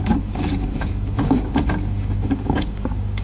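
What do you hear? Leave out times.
Small clicks, taps and scrapes of fingers handling the plastic tray and loader assembly of a Proton AX300 MKII CD player and its circuit board.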